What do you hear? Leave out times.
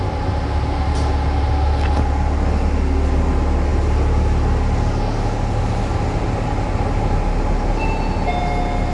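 Shopping-mall ambience by a bank of lifts.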